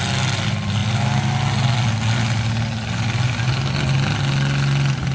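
Demolition derby cars' engines running hard under load, a loud steady low drone with a haze of noise over it.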